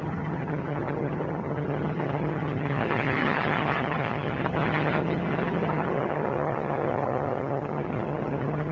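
Battle sound on an old newsreel soundtrack: a continuous rumble of artillery fire and explosions, swelling about two and a half to four and a half seconds in.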